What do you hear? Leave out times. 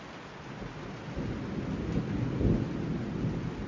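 Steady rain falling, with two rolls of thunder.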